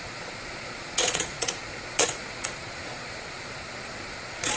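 Pliers working a hose clamp onto a catch can hose: a few short metallic clicks and scrapes about a second in, two more around two seconds, and another cluster near the end.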